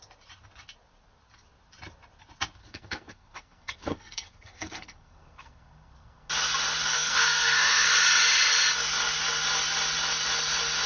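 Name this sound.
belt grinder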